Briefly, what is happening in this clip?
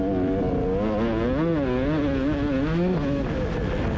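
300cc two-stroke motocross bike engine being ridden hard, its pitch rising and falling again and again with throttle and gear changes, with wind noise over it.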